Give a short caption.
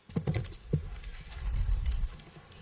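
Microphone handling noise.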